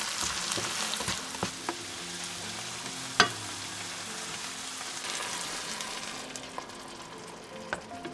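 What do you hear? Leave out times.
Onions and dill sizzling in oil in a frying pan while a spatula stirs them, with a few sharp taps and scrapes of the spatula on the pan.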